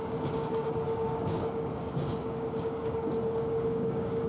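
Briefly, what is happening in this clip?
Network Rail Test Train coaches rolling past at low speed, the wheels rumbling and clicking over the rail joints, with a steady high-pitched whine throughout.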